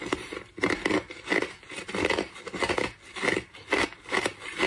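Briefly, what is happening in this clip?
Hard clear ice being bitten and chewed.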